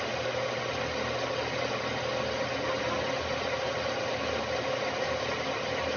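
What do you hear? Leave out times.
Metal lathe running with its chuck spinning a steel cylinder sleeve, a steady machine whine and hum throughout.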